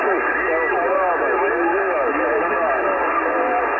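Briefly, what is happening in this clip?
Many single-sideband voices calling over one another through a transceiver's speaker on 27.385 MHz lower sideband: a CB skip pileup of distant European stations. It is a steady, thin, muddled radio babble with no gaps, the voices too jumbled to make out.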